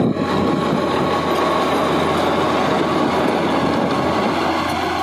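Komatsu D50P crawler bulldozer's diesel engine running steadily under load as it pushes soil, with its steel tracks clanking.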